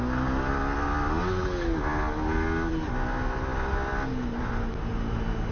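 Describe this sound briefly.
Yamaha R15 V3's 155 cc single-cylinder engine under hard acceleration, heard from the rider's seat: the revs climb.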